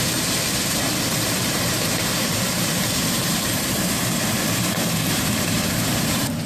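Taco meat frying in a pan on a portable gas camp stove: a steady sizzle. About six seconds in, it drops suddenly to a quieter hiss.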